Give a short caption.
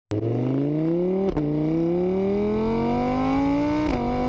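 Car engine accelerating through the gears, loud.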